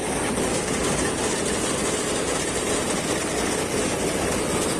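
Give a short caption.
Motorised paddy threshing machine running steadily as rice is threshed: a loud, continuous mechanical hum and rattle.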